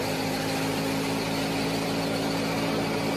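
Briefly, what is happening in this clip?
Small motor of a miniature tractor-and-thresher model running steadily with a whine.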